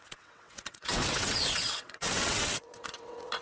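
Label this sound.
table saw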